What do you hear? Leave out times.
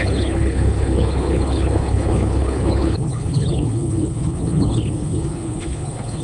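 Outdoor ambience: small birds chirping in short falling calls again and again over a steady high insect whine.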